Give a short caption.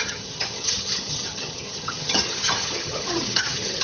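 Onion slices and garlic chips sizzling in oil on a steel teppanyaki griddle, with metal spatulas tapping and scraping on the hot plate.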